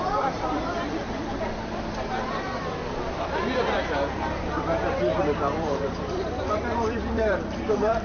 Brussels, Manneken Pis - drukte op straat @ Manneke Pis